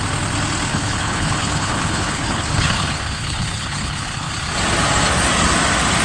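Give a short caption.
Mahindra Erkunt 110 hp tractor's diesel engine running under load, pulling a rotary tiller through dry soil, with the steady churning of the tiller mixed in.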